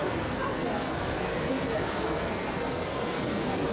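Steady rush of falling water from a waterfall, with indistinct voices mixed in.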